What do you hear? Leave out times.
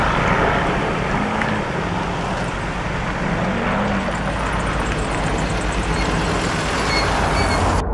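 De Havilland Mosquito's twin Rolls-Royce Merlin V12 piston engines running loudly and steadily in flight.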